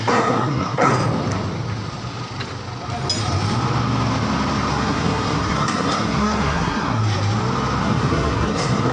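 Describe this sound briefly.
Engines of trucks and cargo-handling machinery running, with a few sharp metal clanks.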